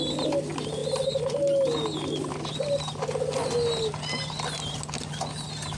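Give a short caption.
Barbary doves (ringneck doves) cooing over and over, one phrase after another.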